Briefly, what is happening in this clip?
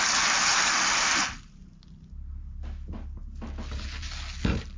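Hot water poured into a plastic pasta cooker over dry spaghetti, in two pours.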